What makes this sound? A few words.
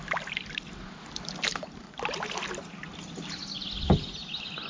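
kayak paddle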